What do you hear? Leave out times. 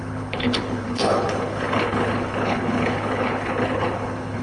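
Steel round bar stock sliding through a lathe's spindle bore into a three-jaw chuck: metal scraping and clinking.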